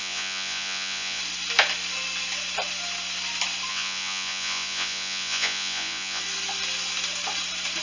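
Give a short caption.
Diced onions and green bell peppers sautéing in butter in a frying pan: a steady sizzle with occasional sharp pops and crackles.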